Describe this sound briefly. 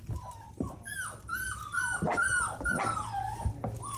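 A litter of young standard poodle puppies playing together: many short, high falling squeals and yips mixed with small growls. Scattered sharp knocks and clicks come throughout.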